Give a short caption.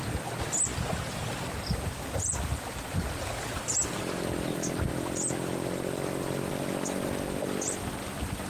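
Olive-backed sunbird (sogok ontong) giving short, high chirps, about a dozen spaced irregularly, over a steady wash of running water.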